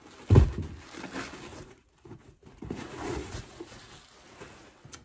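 Packaging and fabric rustling and crinkling as a garment is handled and unfolded, with a thump just under half a second in.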